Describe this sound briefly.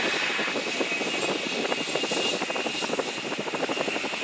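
Jet airliner's engines passing close by: a loud, steady rush of engine noise with a high whine from the fans.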